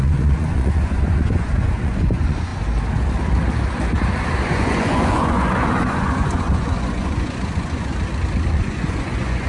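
Road traffic at a junction: cars driving past over a steady low rumble, with one car passing close about halfway through.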